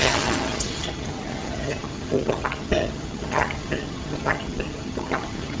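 Drinking water from a glass mug: a brief hiss at the start, then a run of short, wet gulps and mouth clicks, about two a second, from about two seconds in.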